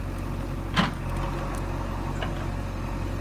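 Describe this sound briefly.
JCB 3DX backhoe loader's diesel engine running steadily as the backhoe digs and clears brush, with scattered sharp clanks and knocks from the bucket and arm.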